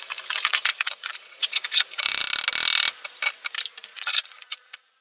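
Clicks and clinks of metal parts being handled on a milling machine's spindle housing as a round steel fitting is set down over a tapered roller bearing, with a short scraping rustle about two seconds in.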